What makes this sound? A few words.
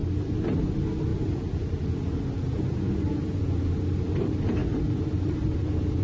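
excavator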